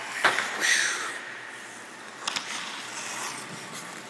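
A sharp click, then a brief hissing scrape about a second in, and another click about two and a half seconds in: skates, hockey stick and a folding chair on rink ice.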